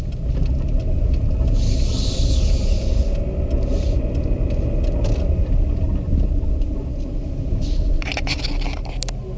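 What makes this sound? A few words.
car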